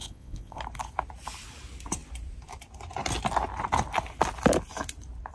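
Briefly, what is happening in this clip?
Small zippered pouches and bag accessories being handled: irregular rustling and light clicks.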